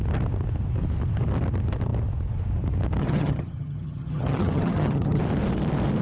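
Loud, steady low rumble of wind buffeting the microphone, with a brief lull about three and a half seconds in.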